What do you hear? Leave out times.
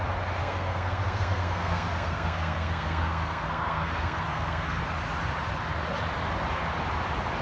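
Jet engine noise from a Boeing C-17A Globemaster III's four turbofans after landing.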